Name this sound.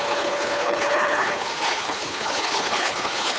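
steam train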